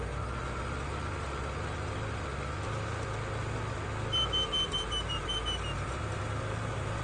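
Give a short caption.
Wood-Mizer portable band sawmill with its engine running steadily, and two short runs of rapid beeps.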